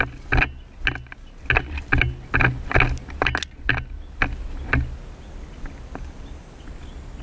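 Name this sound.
airsoft gun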